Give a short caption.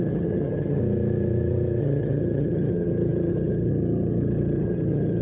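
Kawasaki Ninja 250 FI parallel-twin engine and exhaust riding at low speed, the engine pitch rising and falling with the throttle.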